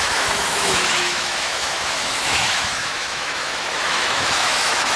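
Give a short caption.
Traffic on a wet highway.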